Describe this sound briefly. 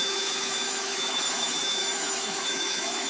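Vacuum cleaner motor running with a steady whine.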